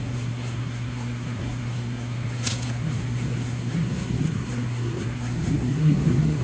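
Soft dry paintbrush lightly sweeping loose gold leaf flakes off a painted ceramic piece, a faint scratchy brushing over a steady low hum, with one small tick about two and a half seconds in.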